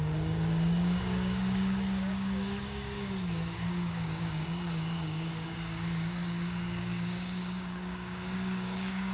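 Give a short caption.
Turbocharged diesel pickup in the 2.6 Pro Street class pulling the sled at full throttle.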